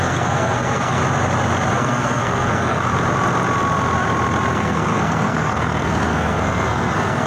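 Tractor-powered wheat thresher running steadily: the Ghazi tractor's diesel engine working the threshing drum as wheat bundles are fed in, a constant drone with a faint high whine.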